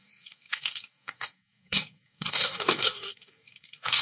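Metal clinks and knocks of a knife against a pressure cooker's lid and whistle weight as the weight is lifted to let out the remaining pressure before opening. A single knock comes about one and a half seconds in, then two clusters of short noisy bursts, the second near the end.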